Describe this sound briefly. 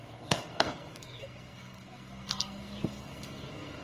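A heavy cleaver chopping through fish onto a round wooden chopping block, about eight sharp chops at irregular intervals, some louder than others. A bird chirps repeatedly in the background with short falling chirps.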